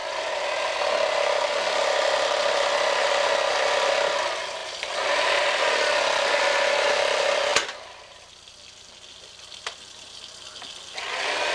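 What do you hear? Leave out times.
Motor of a small corded handheld electric tool working on a fish, a steady whine that wavers in pitch as it meets resistance.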